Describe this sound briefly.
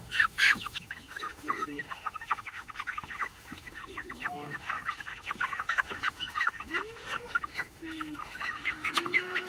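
A flock of young Freedom Ranger meat chickens peeping and cheeping continuously in a dense, rapid chatter.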